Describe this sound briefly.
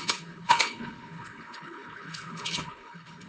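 Mostly near silence with a few small, sharp clicks and taps as a bit is fitted into a rotary tool handpiece.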